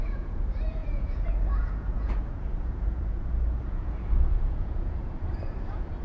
Via Pasquale Besenghi, Trieste - remoteness, yard, kids, swing
Trieste, Italy, 7 August 2013